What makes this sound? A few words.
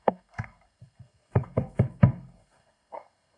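knocking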